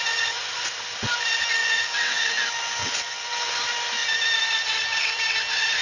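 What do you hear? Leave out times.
Handheld rotary tool with a router base running and routing a bowtie-shaped inlay recess into a wooden frame corner, with a few sharp ticks as the bit cuts.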